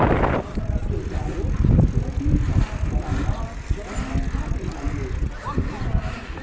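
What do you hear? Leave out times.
Riding sounds from a bicycle on a busy street.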